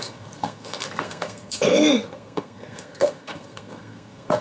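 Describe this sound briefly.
Scissors cutting open a package.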